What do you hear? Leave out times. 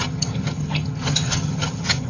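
Close-miked eating: chewing and crunching of a lettuce-wrapped bite of braised pig's trotters, with scattered sharp clicks of chopsticks against plastic delivery trays, over a steady low hum.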